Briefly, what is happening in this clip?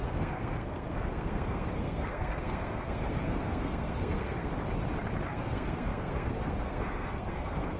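Steady, loud rush of wind over an RC glider's onboard camera microphone as the model flies through the air.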